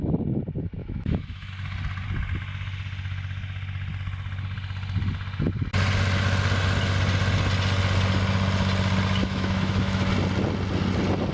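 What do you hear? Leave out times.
Ursus 2812 tractor's diesel engine running steadily under load while pulling a cultivator.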